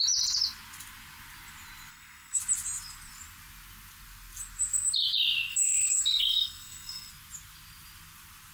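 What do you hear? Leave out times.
European goldfinches twittering.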